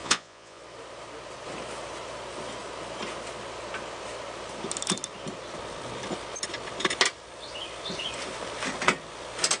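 A steel box-end wrench clinking against a mower-deck spindle pulley nut as it is worked loose. There are several sharp metal clicks at intervals, over a steady hiss.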